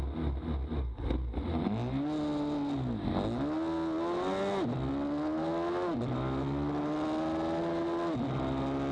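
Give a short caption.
Pit bike's single-cylinder engine, ridden hard.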